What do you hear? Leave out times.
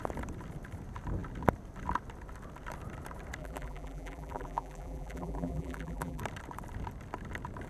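Bicycle ridden through heavy rain on a wet street.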